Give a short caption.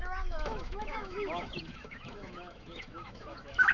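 Penned coturnix quail calling.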